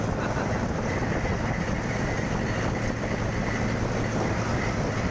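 Steady engine hum of the vehicle moving the maize thresher along the road, with constant road and wind noise, unchanging throughout.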